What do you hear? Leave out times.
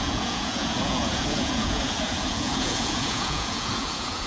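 Steady outdoor background rumble with a hiss, loudest in the deep lows, with no distinct bird calls standing out.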